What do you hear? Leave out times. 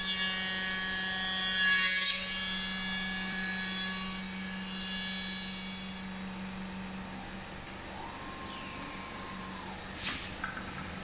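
Bacci Artist 1624 CNC machine cutting tenons in wood.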